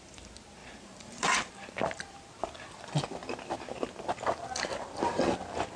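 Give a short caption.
Close-up chewing and biting sounds of a person eating egg noodles with boiled egg, picked up by a clip-on mic on his shirt.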